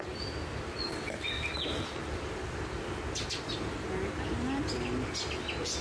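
Thin plastic nursery pot crackling and clicking as it is squeezed and turned to work a plant's root ball loose, with soil and leaves rustling. A bird chirps a few short, high, steady notes in the first two seconds.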